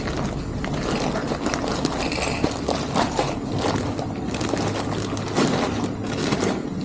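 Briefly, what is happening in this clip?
Dry cat kibble pouring from a plastic bag onto a plate, with the bag crinkling and a scatter of small clicks as the pellets land.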